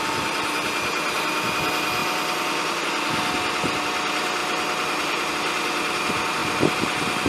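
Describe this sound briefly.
Ford 6.0L V8 turbo diesel engine idling steadily.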